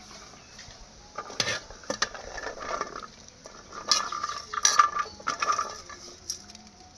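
Metal utensils clinking and scraping against a pot or dish. The clinks come in scattered clusters with a brief ringing, busiest about three and a half to five and a half seconds in.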